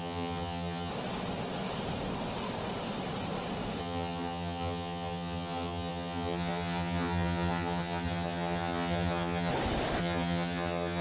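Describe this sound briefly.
Hurricane winds and driving rain rushing over the microphone.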